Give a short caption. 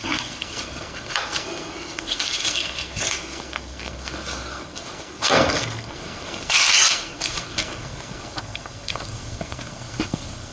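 DeWalt 20V Max cordless screw gun driving screws through cement board into wall studs. Several short bursts of the motor spinning up and stopping.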